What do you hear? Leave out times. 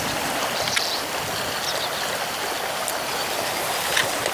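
Steady rush of flowing river water, with a few sharp clicks as gloved hands handle the back of a wooden 4x5 field camera.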